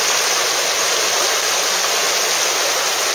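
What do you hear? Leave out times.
Steady rushing of a stream running over rocks.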